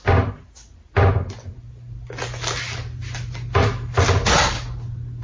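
Dull knocks and thunks as plastic-wrapped packs of clothing are handled and put down on a kitchen counter, with the plastic packaging rustling between the knocks.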